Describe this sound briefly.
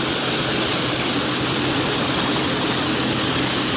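Case 2166 combine harvester running under load while harvesting corn: the engine, threshing gear and corn header make a loud, steady, even noise with a low hum.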